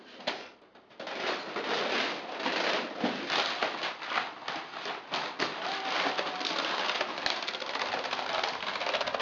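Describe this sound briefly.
VHS tapes, DVD cases and CD jewel cases falling in a domino chain: a rapid, continuous clatter of plastic cases knocking into each other and slapping onto a tile floor.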